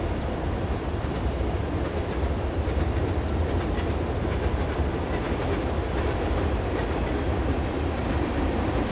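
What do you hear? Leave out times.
Freight train cars rolling past.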